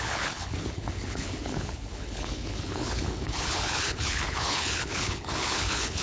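Irregular rustling and swishing, coming faster and louder in the second half, with a few light clicks.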